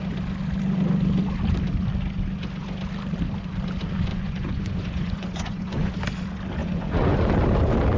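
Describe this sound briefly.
A small boat motor humming steadily at trolling speed, with a few faint clicks.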